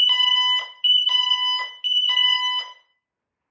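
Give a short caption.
Security alarm keypad sounding a fire alarm in the temporal-three pattern: three high beeps, a pause, repeating.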